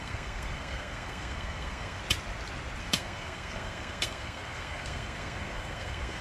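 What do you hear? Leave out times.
Steady hiss of light rain, with four sharp clicks scattered through it.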